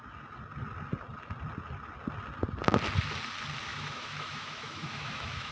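Low rumble of an idling vehicle engine with scattered knocks. A steady hiss of wind on the microphone starts suddenly about two and a half seconds in.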